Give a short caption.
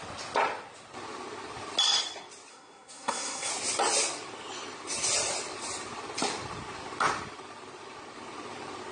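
Heavy cleaver chopping raw green mangoes on a wooden board.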